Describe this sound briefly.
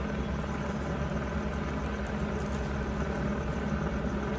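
An engine running steadily at idle, a low droning rumble.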